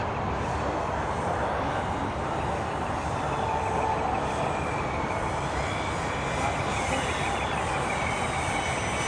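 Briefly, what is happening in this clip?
A model autogyro flying overhead, its small motor whining steadily, the pitch rising and falling as it passes.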